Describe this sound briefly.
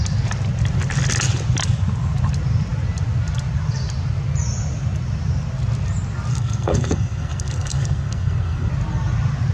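Scattered crinkling and crackling of plastic water bottles and a plastic bag as monkeys handle them and drink.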